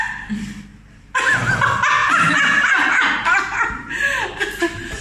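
A woman laughing. The laughter breaks out suddenly about one and a half seconds in and goes on in loud, rapid bursts for a few seconds.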